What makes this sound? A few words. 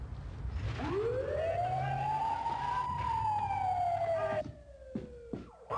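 siren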